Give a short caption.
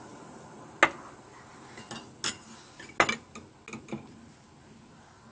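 Stainless steel ladle clinking against a ceramic bowl as broth is ladled into it.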